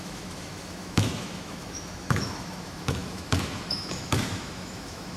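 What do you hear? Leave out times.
Basketball bouncing on a hardwood gym floor: six or so sharp, echoing bounces at irregular spacing.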